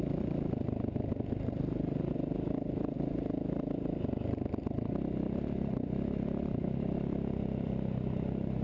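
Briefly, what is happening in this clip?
Dual-sport motorcycle engine running steadily under throttle, its pitch shifting a little, with tyre and gravel noise from a rough dirt road.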